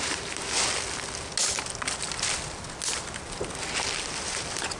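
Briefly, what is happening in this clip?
Small dry twigs snapped off a tree by hand: a dozen or so sharp cracks at irregular intervals, with rustling of the twigs between them.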